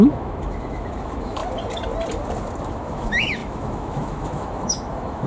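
Aviary birds chirping: a short call sliding in pitch about halfway through and a brief, very high chirp near the end, over a faint steady rustle.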